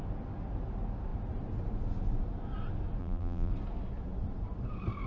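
Steady low rumble of road and wind noise from a car driving on a freeway, picked up by a dashcam inside the car. Near the end a faint high tyre squeal builds from a car ahead skidding.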